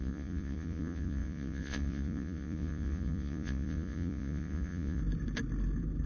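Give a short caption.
Mountain bike riding a snowy forest trail: a steady low rumble of tyres and wind on the microphone, with several sharp knocks and rattles as the bike goes over bumps.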